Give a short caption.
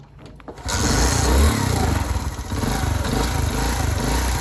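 Motorcycle engine running as the bike rides along a stony dirt track.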